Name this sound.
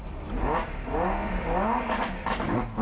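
car engine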